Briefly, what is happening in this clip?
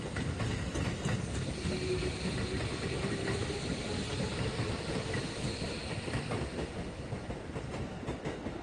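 Tokyo Metro 13000-series test train with synchronous reluctance (SynRM) traction motors pulling away. Its motor and inverter whine rises in pitch as it gathers speed, and its wheels clack over the rail joints. The sound fades steadily as the train draws off into the distance.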